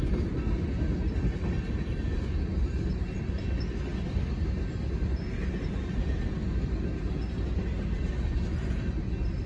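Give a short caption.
Freight cars of a mixed manifest train (tank cars, covered hoppers, boxcars) rolling steadily past, steel wheels running over the rails.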